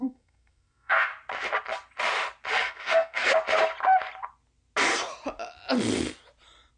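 Trumpet blown deliberately badly: a quick run of short, sputtering, breathy blats with a few brief pitched notes, then two louder, rougher blasts near the end.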